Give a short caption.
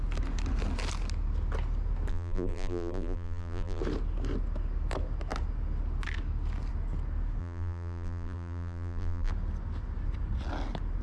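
Dry kibble clicking and rattling in a plastic tub as it is handled and a cat eats from it, in scattered clicks and scrapes over a steady low rumble.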